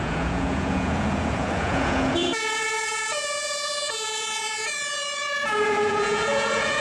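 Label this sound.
siren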